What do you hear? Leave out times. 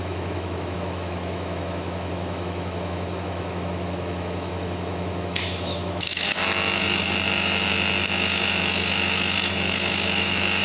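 A steady low hum with a few small knocks.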